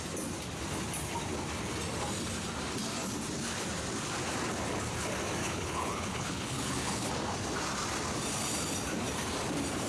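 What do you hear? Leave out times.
Freight cars rolling past on a curve: a steady rumble and clatter of steel wheels on the rails.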